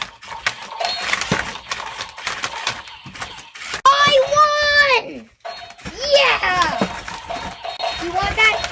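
Two remote-control toy battle robots fighting: rapid clicking and plastic clattering of their geared motors and swinging punch arms. A child's voice calls out over it several times, with a long held call about three and a half seconds in.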